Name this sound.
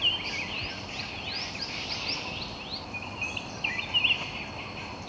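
birds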